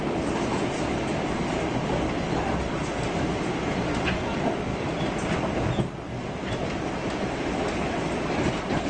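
Steady rumble of a PATH rapid-transit train running at speed, heard from inside the car: wheels on the rails with light scattered clicks, dipping briefly about six seconds in.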